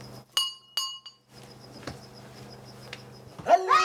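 Two bright, ringing clinks of a small hard object, about half a second apart, over a faint low hum. Near the end comes a short, louder sound that slides in pitch.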